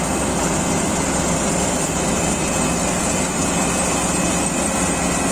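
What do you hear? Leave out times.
Kubota AR90 combine harvester running steadily while cutting rice, its engine and its cutting and threshing machinery making a dense, even noise.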